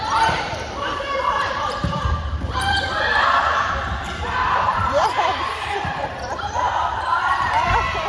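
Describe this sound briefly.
Indoor volleyball rallies: repeated slaps of the ball being dug, set and hit, with players calling and shouting between contacts, echoing in a gymnasium.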